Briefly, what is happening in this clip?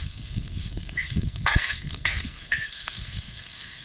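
Sucuk sausage slices and eggs sizzling in a wide steel saç pan over a wood fire, with a steady hiss and frequent sharp spattering pops.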